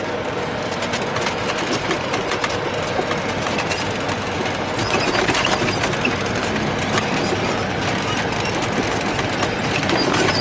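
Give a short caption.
Semi truck cruising at highway speed, heard inside the cab: a steady mix of engine and road noise.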